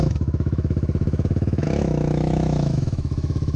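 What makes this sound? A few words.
pit bike engine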